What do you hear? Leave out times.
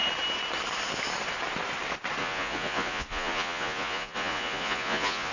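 Steady light rain falling on forest leaves and ground, with many small drops ticking close by.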